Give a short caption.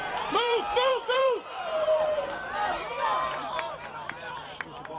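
Players and spectators at a lacrosse game shouting and calling over one another.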